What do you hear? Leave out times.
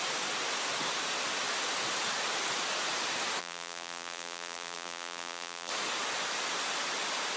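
Heavy rain falling on a lake and a covered wooden dock.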